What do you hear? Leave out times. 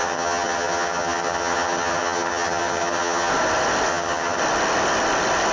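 Caterpillar D8T dozer's C15 ACERT diesel engine running hard and loud under load, with the grinding clatter of the moving machine.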